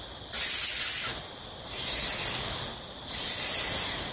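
Four short bursts of hissing noise, each under a second long, with short gaps between them; the last is the briefest.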